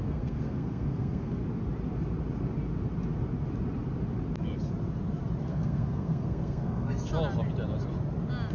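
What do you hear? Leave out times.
Jet airliner cabin noise: a loud, steady rumble from the engines and airflow.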